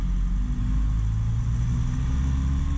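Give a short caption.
Truck engine running under way.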